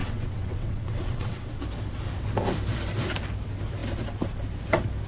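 Steady electrical buzz of a hot glue pot, with soft rustling and small clicks as ribbon and artificial pine are handled and a pipe cleaner is twisted into a bow, one click a little sharper near the end.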